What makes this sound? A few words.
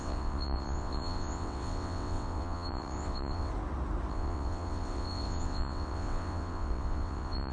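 songbird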